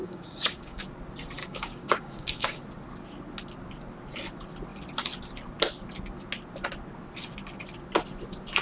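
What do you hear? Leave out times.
Hands flipping through a stack of Panini Prizm basketball trading cards: cards slide and flick against one another in irregular soft clicks and snaps.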